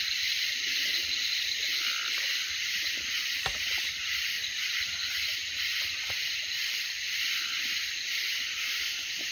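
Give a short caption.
Steady high-pitched chorus of night insects, crickets and katydids, a continuous buzz with a faster pulsing shimmer above it. A couple of faint clicks come through it.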